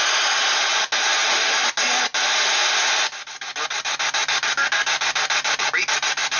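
P-SB7 spirit box sweeping through FM radio stations: loud radio static hiss, steady with a few brief dropouts at first, then about two and a half seconds in it becomes rapid, evenly chopped static at about six to seven pulses a second as each station is skipped in turn.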